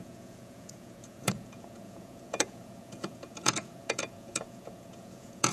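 A screwdriver and screw clicking and tapping against the cover of an Edwards fire alarm pull station as the screw is worked back in: irregular sharp ticks, the loudest about one and a half seconds in and again near the end.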